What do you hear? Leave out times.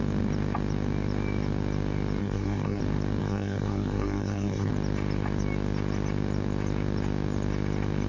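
Steady electrical hum, with many faint, very short high-pitched begging calls from blue tit nestlings scattered over it and a few light clicks.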